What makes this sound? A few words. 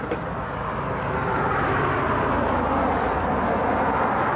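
road traffic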